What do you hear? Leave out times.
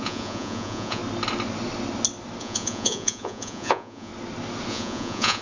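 Light metallic clinks and scrapes of emptied tuna cans knocking against a metal baking pan as they are handled. The clinks are scattered.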